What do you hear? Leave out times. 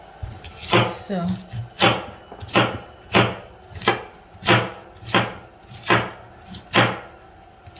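Kitchen knife chopping cauliflower on a wooden cutting board.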